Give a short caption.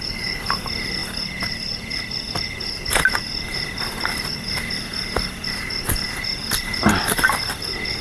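A steady, pulsing chorus of night insects.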